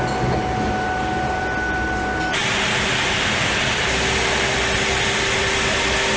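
Steady machinery hum on a factory assembly line, with two faint steady tones. About two and a half seconds in, a louder steady hiss starts abruptly, with a low steady tone under it.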